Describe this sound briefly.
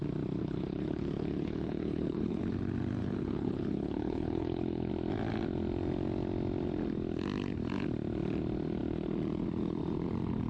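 Pit bike's small four-stroke single-cylinder engine running steadily under way, close up from the bike being ridden, with scattered knocks and rattles as it goes over the rough dirt trail.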